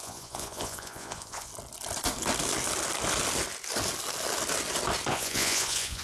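Plastic shrink-wrap being peeled and torn off a DVD case, crinkling irregularly, with sharper crackles from about two seconds in.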